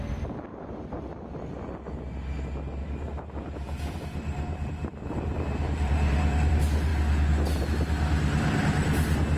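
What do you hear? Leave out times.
EMD diesel locomotives, a GP40-2W and a GP38-2, running on a local freight.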